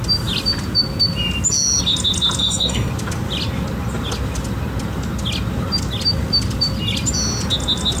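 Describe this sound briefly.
Hummingbirds at nectar feeders chirping: many quick high chips.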